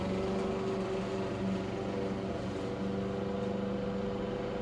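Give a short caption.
Walk-behind gasoline lawn mower engine running steadily, slowly growing quieter as it moves away.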